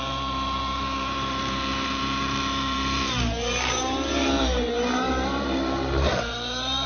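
Nitro-fuelled RC helicopter's glow engine and rotor running at high revs as a steady whine. Its pitch dips and climbs back about halfway through and glides again near the end as the helicopter is thrown through aerobatic manoeuvres.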